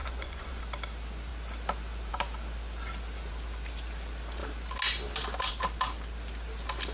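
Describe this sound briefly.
Small metal parts clicking and clinking as a chain grinder is reassembled by hand: washers and a bearing assembly being fitted onto the arbor shaft in the cast-iron housing, in irregular runs of sharp clicks.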